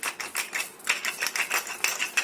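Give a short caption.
Dense, rapid crackling and popping of hot melted cheese and oil sizzling on baked thick fried tofu.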